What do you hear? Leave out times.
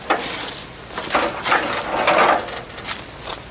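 Aluminium ladder being moved and set against the side of an RV.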